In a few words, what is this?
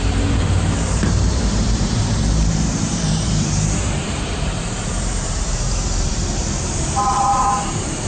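spray can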